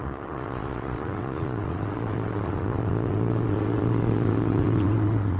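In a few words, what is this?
traffic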